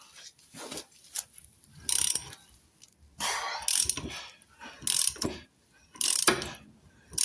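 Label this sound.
ratchet wrench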